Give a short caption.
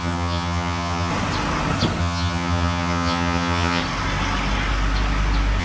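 Street traffic noise.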